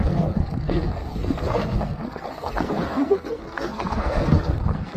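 Shallow sea water sloshing and lapping around a wading angler, with wind buffeting the microphone as a steady low rumble.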